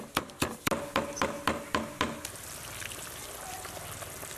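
Cleaver chopping dried sweet red peppers on a cutting board: a quick run of sharp, even knocks, about four a second, that stops about halfway through. A faint, even low noise follows.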